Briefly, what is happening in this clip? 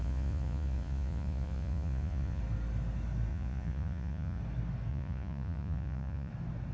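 Wind buffeting the microphone: a steady low rumble with hiss.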